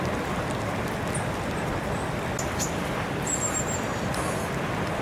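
Steady background hiss, with a few short high-pitched chirps about two and a half and three and a half seconds in.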